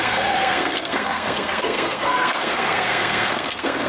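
JUKI MOL-254 industrial sewing machine running steadily while sewing, with voices in the background.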